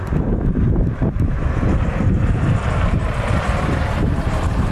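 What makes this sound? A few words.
wind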